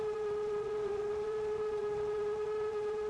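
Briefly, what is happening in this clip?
Eachine Racer 250 quadcopter's four brushless motors and propellers whining, heard close up from the onboard camera.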